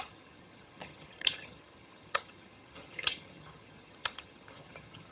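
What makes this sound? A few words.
slime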